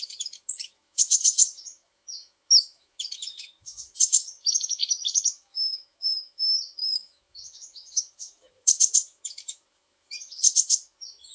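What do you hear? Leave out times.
Male Van Hasselt's sunbird (kolibri ninja) singing: rapid bursts of high, thin chirps and twittering trills, one after another with short gaps.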